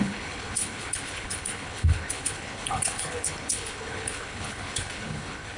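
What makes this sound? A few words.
keys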